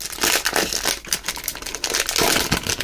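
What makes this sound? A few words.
booster pack wrapper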